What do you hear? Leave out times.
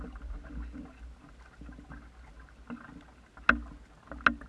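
Small wooden sailing dinghy moving through the water, water splashing and lapping at the hull.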